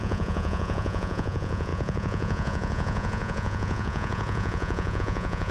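Engine-driven jumping-jack rammer running at full speed, its foot pounding loose gravel fill in a fast, steady rhythm of about a dozen blows a second over the drone of its engine.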